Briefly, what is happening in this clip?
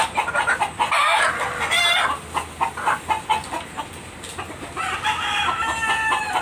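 Native chickens, young pullets held with their feet tied, clucking and calling in many short, repeated calls while being handled.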